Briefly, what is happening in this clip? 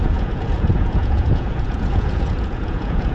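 Bicycle rolling along a paved path, heard from a handlebar-mounted camera: a steady rumble of tyres on tarmac mixed with wind noise on the microphone.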